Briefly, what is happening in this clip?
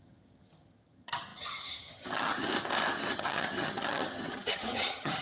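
Pull-cord manual vegetable chopper chopping onions.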